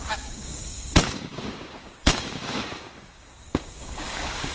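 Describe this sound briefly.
Canada geese honking and clucking in repeated calls.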